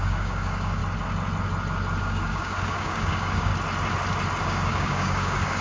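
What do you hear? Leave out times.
Pre-emission diesel engine of a 2007 Ford F-650 dump truck idling steadily, heard from inside the cab.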